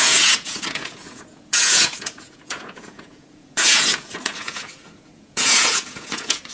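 Freshly sharpened aogami carbon-steel bunka knife slicing down through a magazine page in a paper test of the edge. Five quick cuts, about every two seconds, each a brief papery rasp.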